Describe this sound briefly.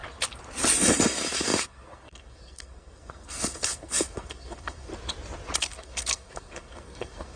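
Close-up mukbang eating: chewing and crunching on sliced conch and noodles.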